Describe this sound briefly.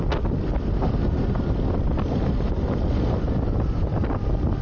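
Wind buffeting the phone's microphone: a loud, steady, low rumble.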